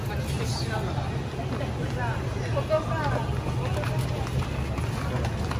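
Street ambience: passers-by talking faintly over a steady low rumble.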